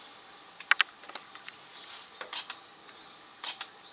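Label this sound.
camera shutter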